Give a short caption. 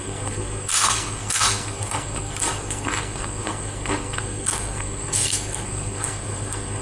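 Rempeyek (Indonesian peanut crackers) being broken by hand and chewed, in irregular crisp snaps and crunches.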